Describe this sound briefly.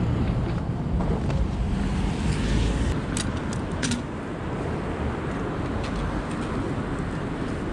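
Strong wind buffeting the microphone with a steady low rumble, mixed with city traffic.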